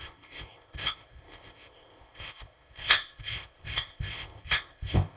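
Yukon gold potato being grated by hand on a stainless steel box grater: a run of quick rasping strokes, roughly two a second and uneven, the loudest about two and a half seconds in.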